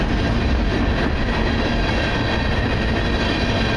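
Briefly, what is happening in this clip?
Freight cars of a long mixed freight train, gondolas and tank cars, rolling past: a steady rumble and clatter of steel wheels on rail, with faint thin high tones above it.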